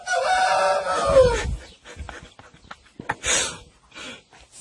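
One long drawn-out animal call lasting about a second and a half, its pitch falling at the end, followed by scattered rustling and a short hiss.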